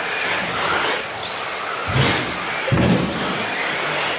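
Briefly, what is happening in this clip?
Radio-controlled 2wd off-road buggies racing on a carpet track, their motors whining and sweeping up and down in pitch as they accelerate and brake.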